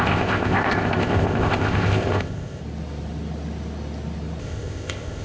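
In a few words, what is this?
boiling pot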